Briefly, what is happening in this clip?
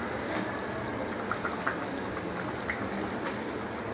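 Kalia gravy boiling in a metal kadai on a high gas flame: a steady bubbling with small scattered pops.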